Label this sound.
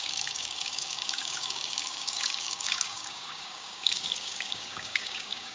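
shower spray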